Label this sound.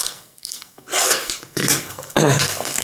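plastic wrap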